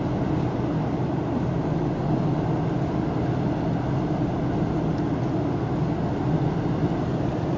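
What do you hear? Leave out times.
Steady low mechanical rumble with a faint hum in it, holding level without change.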